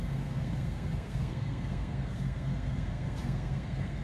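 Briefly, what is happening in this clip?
Ship's engine running steadily with a deep, even rumble and a faint high whine over it during unmooring.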